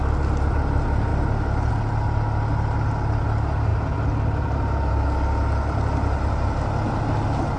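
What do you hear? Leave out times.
650-horsepower Caterpillar diesel engine of a Peterbilt 379 running at low revs while manoeuvring a trailer at walking pace.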